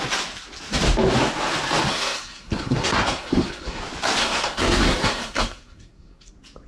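Flying hockey puck toys being dumped and tossed around a room, in several bursts of clattering and rustling that die down about five and a half seconds in.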